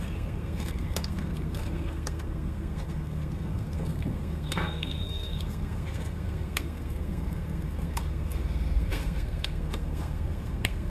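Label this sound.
room tone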